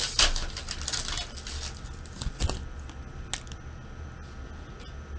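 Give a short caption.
A foil pack of football cards torn open and crinkled in the hands, in a run of rustling, tearing bursts.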